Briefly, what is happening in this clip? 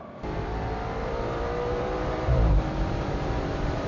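Audi RS 5 Cabriolet's 4.2-litre V8 accelerating hard through the gears: the engine pitch climbs again and again and drops at each upshift.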